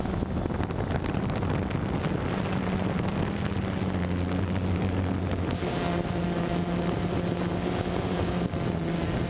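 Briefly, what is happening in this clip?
DJI Phantom 2 quadcopter hovering: its four motors and propellers make a steady hum, heard through the drone's own onboard camera, with wind buffeting the microphone. The hum shifts slightly in pitch a few times as the drone holds its position.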